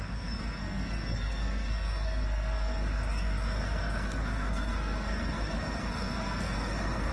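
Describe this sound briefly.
CSX diesel-electric locomotive of a slug set rolling past slowly, its engine running with a steady low rumble. The wheels squeal against the rails in two longer high-pitched stretches, with short squeals just before each.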